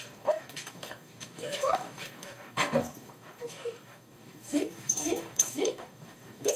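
Dog whining in short, rising cries, about six of them, begging and frustrated as it jumps for something held just out of its reach. A few sharp knocks sound among the cries, the strongest about two and a half seconds in.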